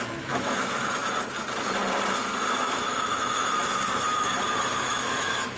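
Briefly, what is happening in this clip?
Wilton 3602 horizontal band saw's blade cutting through a round steel bar.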